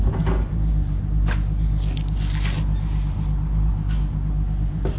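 Fillet knife trimming a raw black drum fillet: a few short, soft, wet cutting sounds, over a steady low hum.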